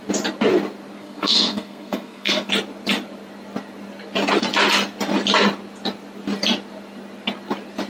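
Soft lip smacks and mouth noises of someone tasting gochujang chili paste: a handful of short separate sounds, the sharpest about a second in.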